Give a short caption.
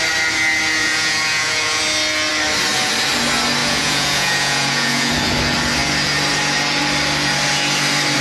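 Steady din of metal-fabrication shop machinery running.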